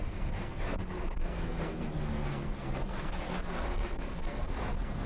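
Lockheed P-38L Lightning's twin Allison V-12 engines droning as it flies by, the pitch sliding down in the middle of the pass. Heavy wind buffeting on the microphone runs underneath.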